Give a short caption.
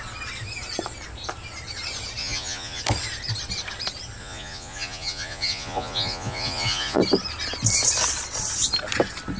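Small birds chirping and chattering steadily in the background, with a few sharp clicks and knocks standing out now and then.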